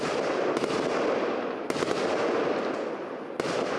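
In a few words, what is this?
fireworks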